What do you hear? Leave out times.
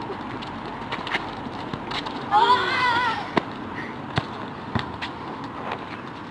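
A football being kicked and dribbled on a hard tarmac court, with scattered sharp knocks of ball touches and shoe scuffs.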